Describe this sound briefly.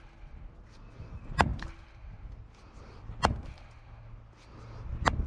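Sledgehammer blows breaking up a concrete footer.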